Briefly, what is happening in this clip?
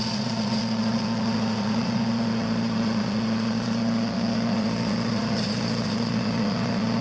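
Single-cylinder Predator 212cc (6.5 hp) engine of a new Harbor Freight chipper shredder running at a steady speed. Brief hissing bursts come a few times as dry leaves are fed into the hopper.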